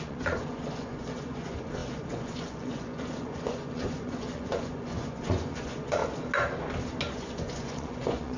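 A spoon stirring a wet ground-beef and bread mixture in a glass bowl: soft squelching with scattered knocks and clinks of the spoon against the glass.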